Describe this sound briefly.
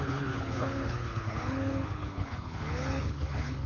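Snowmobile engines working in deep powder. First a steady engine drone.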